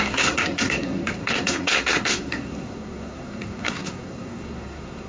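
Metal teaspoon clinking and tapping against a glass mixing bowl in a quick run of light clicks as baking powder is knocked off it, then one last click about four seconds in.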